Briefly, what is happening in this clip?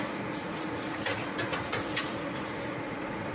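Metal ladle clinking and scraping against a stainless steel pot as soup is stirred, in irregular clinks throughout. A steady low hum runs underneath.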